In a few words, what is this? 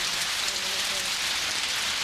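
hiss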